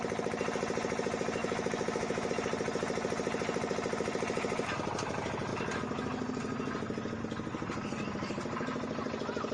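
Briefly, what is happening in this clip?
Engine driving a sugarcane crusher, running steadily with a fast even beat.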